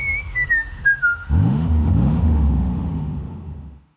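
End-of-video sound sting: a whistle-like tone held high, then stepping down in pitch. About one and a half seconds in it gives way to a few low rising sweeps like an engine revving, which fade out.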